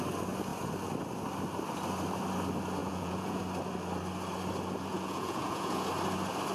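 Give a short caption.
Kubota DC70 Plus rice combine harvester working in the crop.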